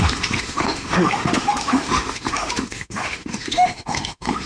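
Footsteps of several runners passing close by on a brick-paved path, an irregular patter of footfalls.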